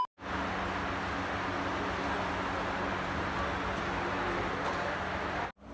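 A steady test tone from a colour-bar screen cuts off just after the start. A moment later a loud, even rushing noise begins, runs for about five seconds and stops abruptly.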